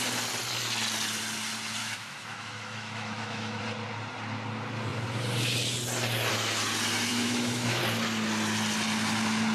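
Racing truck diesel engines running hard as two race trucks pass close together, with a steady low engine drone. A brief hiss comes a little after halfway.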